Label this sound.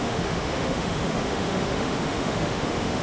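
waterfall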